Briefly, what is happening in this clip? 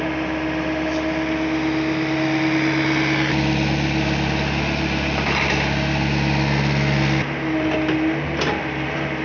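SDLG mini excavator's diesel engine running steadily while it digs, its note changing a few times, with a few short knocks along the way.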